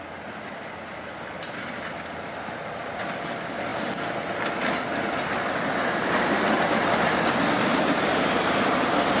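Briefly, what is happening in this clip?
SNCF diesel locomotive and the wagons of an inspection train rolling slowly past.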